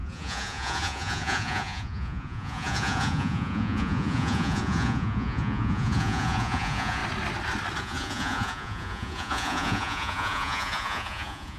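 Low rumble of a passing road vehicle, swelling through the middle and fading near the end. Over it come repeated soft scraping swishes, like a long-handled bull float being pushed and pulled across wet concrete.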